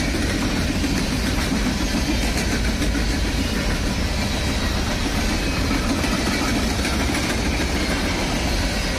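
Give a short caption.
Freight train of open-top hopper cars rolling past: a loud, steady rumble of steel wheels on the rails.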